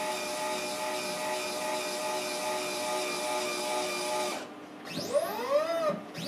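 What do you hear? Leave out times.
Laboratory sample-preparation machinery running. A steady machine hum with several fixed pitches gives way to a run of short whirs that rise and fall in pitch.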